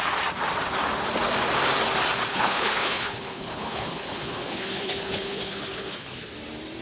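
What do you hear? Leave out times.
Pickup truck engine running hard while its rear tire spins on dirt and grass.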